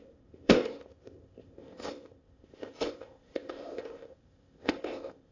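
Kitchen knife chopping sponge gourd into small pieces on a plastic cutting board: a string of short, sharp cuts at an uneven pace, about one every second or less.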